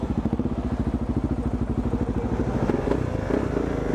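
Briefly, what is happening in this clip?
KTM 690 Duke's single-cylinder engine, fitted with a decat pipe and aftermarket Fresco exhaust, running with an even, fast firing pulse while the bike is ridden.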